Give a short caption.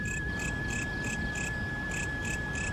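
Night insects calling.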